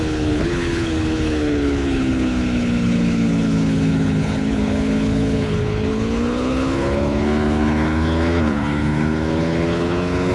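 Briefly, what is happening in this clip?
Aprilia RSV4 RF's V4 engine heard onboard at speed on a race track.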